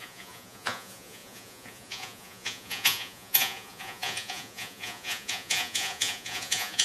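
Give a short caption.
Small steel parts of an M1 Garand's gas cylinder assembly being handled and fitted at the muzzle end of the barrel: light metallic clicks and taps.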